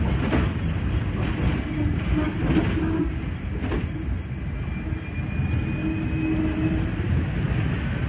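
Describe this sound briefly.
Hong Kong double-deck electric tram with an AC drive running along street track.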